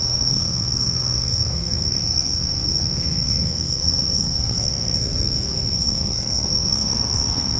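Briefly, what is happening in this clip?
Chorus of night insects such as crickets: a steady high-pitched trill.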